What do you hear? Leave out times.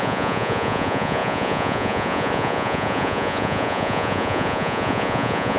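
Creek water running in a steady, even rush.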